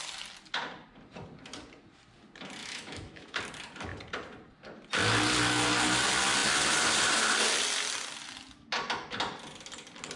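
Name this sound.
power tool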